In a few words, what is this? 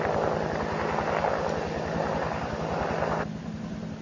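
ambient noise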